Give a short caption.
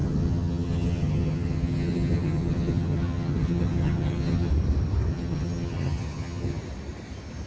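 Freight cars of a CSX mixed freight train rolling past: a steady rumble of wheels on rail.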